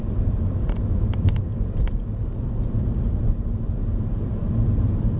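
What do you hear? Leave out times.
Road and engine noise heard inside a moving car's cabin: a steady low rumble.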